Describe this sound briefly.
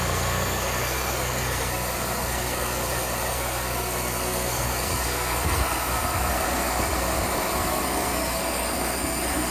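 Wood-Mizer LT40 Wide band sawmill running steadily, its engine driving the band blade as it saws boards off a cant.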